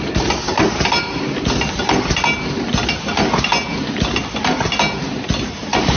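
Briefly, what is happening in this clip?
CX-RT tax stamp labeling machine running, small glass bottles clinking and knocking against each other on its conveyor in a fast, irregular string of clicks.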